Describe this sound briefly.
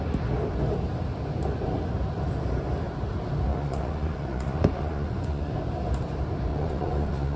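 A train running at speed, heard from inside the carriage: a steady low rumble.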